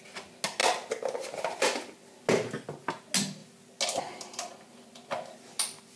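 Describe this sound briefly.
Kitchen utensils clicking and knocking as they are handled and set down on a countertop.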